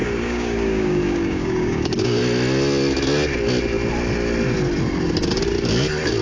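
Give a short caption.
Dirt bike engine running hard along a trail, its pitch rising and falling again and again as the throttle is opened and closed.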